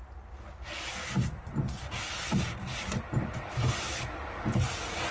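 Aerosol spray can hissing in about five short bursts, each roughly half a second, with light knocks and handling sounds between them, as the locomotive is cleaned down.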